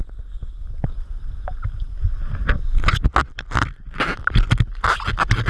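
Water splashing and sloshing at the surface right against the camera housing, over a low rumble of wind and handling. It is fairly calm with a few small splashes at first, then from about two and a half seconds in comes a quick run of louder splashes.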